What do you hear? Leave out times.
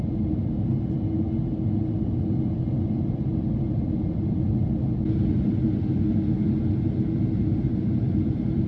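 Boeing 777-300ER cabin noise in flight on the final descent, heard from a window seat: a steady, loud low rumble and rush of the GE90 engines and airflow over the fuselage.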